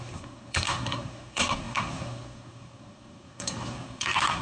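Computer keyboard keys clicking: two single keystrokes in the first two seconds, then a quick run of typing near the end.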